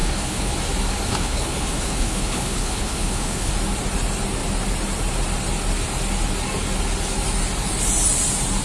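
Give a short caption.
Intercity buses' diesel engines idling: a steady low drone with a faint traffic hum.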